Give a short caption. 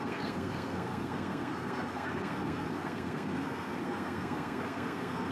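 Steady background noise with no speech, a constant rumble and hiss that does not change.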